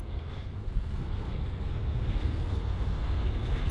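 Wind blowing across the camera microphone: a steady low rumble with a thinner hiss above it.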